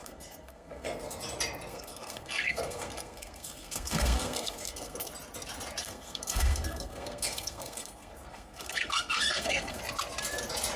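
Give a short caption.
Budgerigars in a cage: faint chirps and small scratchy taps as a budgie pecks at greens in a clay bowl.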